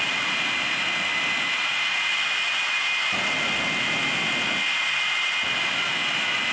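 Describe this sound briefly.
Two Westinghouse J34 turbojet engines in jet dragsters running on the starting line.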